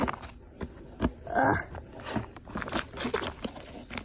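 Handling noise from a phone being moved about on fabric couch upholstery: scattered rustles, taps and small knocks, with one brief pitched sound about one and a half seconds in.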